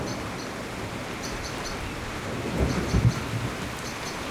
The first spring storm. The sound of rain, birds singing, thunder. April 2020.